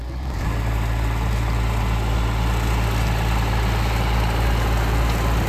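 John Deere 750 compact diesel tractor running with its rotary mower, cutting weeds. The engine sound comes in less than half a second in and then runs steady and loud.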